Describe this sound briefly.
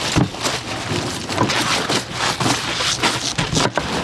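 Kimchi being made by hand: wet, crackling handling of seasoned cabbage, with scattered sharp knocks and clatter.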